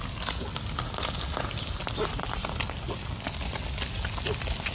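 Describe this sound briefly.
Small wood fire crackling, with scattered sharp snaps and pops throughout.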